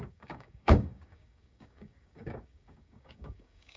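Irregular knocks and bumps, with one heavy thump about a second in.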